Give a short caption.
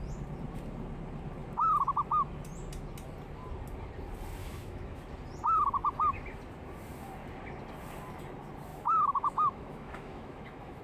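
Zebra dove cooing.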